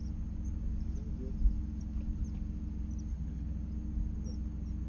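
A steady low hum of several even tones, with faint short high chirps scattered over it.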